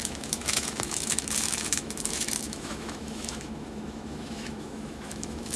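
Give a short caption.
Packaging being handled, crinkling and rustling in irregular short bursts, in two spells.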